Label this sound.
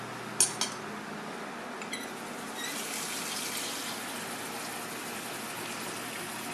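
tap water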